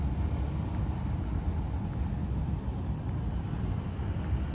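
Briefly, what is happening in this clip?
Outdoor street ambience: a steady low rumble, with no distinct events standing out.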